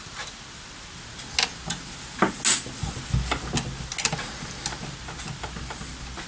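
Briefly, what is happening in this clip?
Scattered light metal clicks and clinks of small steel sewing-machine parts being handled, as a steel bushing is slid onto the machine's bare main shaft and set in place.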